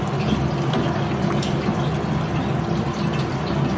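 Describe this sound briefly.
Minced-beef mixture cooking in a pan on the stove: a steady bubbling, sizzling hiss with a few sharp clicks.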